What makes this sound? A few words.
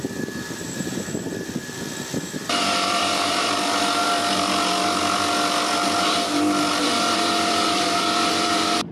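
bench grinder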